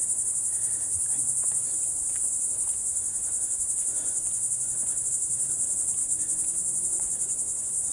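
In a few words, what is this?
insect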